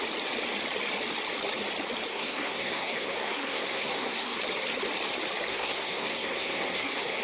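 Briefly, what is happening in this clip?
Steady rush and trickle of water with no pauses.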